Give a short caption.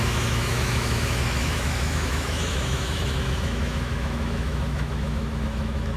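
UAZ-469 off-roader's engine working under load as it drives through deep mud and standing water, its note rising and falling with the throttle.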